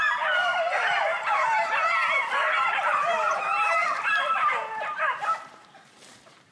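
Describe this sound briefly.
A pack of dogs baying in full cry while running a rabbit, many voices overlapping at once.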